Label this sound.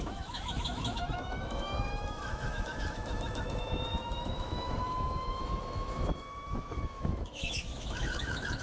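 go-kart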